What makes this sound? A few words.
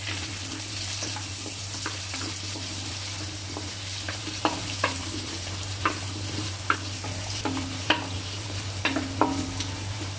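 frying vegetables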